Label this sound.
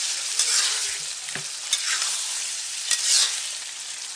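frying pan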